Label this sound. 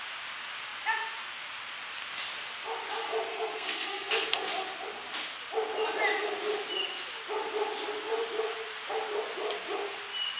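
dog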